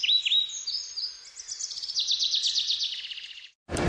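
A songbird singing: a run of clear down-slurred whistles, then a fast trill in the second half that stops suddenly near the end.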